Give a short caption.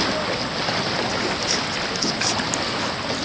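Kayak paddle strokes splashing and water lapping in choppy bay water over a steady hiss.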